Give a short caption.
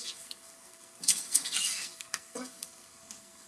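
A spatula stirring beef pieces in a thick masala sauce in a non-stick pan, knocking and scraping against the pan's coated surface in scattered clicks and longer scrapes, over a faint sizzle of the simmering pan.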